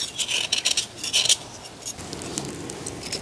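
A steel knife blade shaving thin flakes off a block of jaggery: a quick series of short scraping strokes, about three a second, which stops about one and a half seconds in and leaves only a faint, softer rustle.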